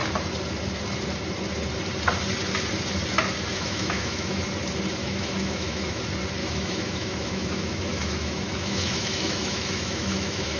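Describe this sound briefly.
Food sizzling as it fries in a pan on a gas stove, with a utensil clicking against the pan a few times. The sizzle grows louder at times, over a steady low hum.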